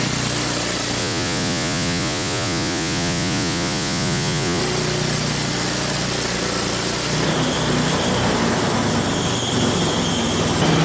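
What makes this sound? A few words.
sawmill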